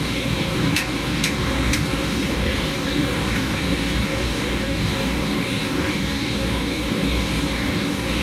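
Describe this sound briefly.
Chicken pieces deep-frying in a large karahi of oil, sizzling steadily over a steady engine-like hum.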